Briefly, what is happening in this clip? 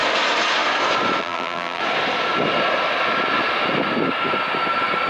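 Boeing 737 jet engines on landing approach and touchdown, with a steady whine over the engine noise.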